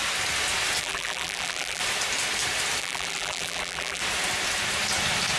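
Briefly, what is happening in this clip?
Water spraying from an overhead nozzle and pattering steadily like rain on the hood and shell of a Therm-a-Rest Honcho Poncho.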